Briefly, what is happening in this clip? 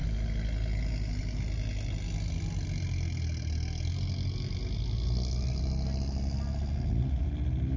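Audi Quattro rally car's five-cylinder engine running at idle and revved several times, each rev rising and falling in pitch.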